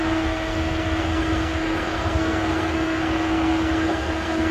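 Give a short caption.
Steady mechanical hum with one constant mid-pitched tone over a low rumble, like a fan or air-conditioning unit running.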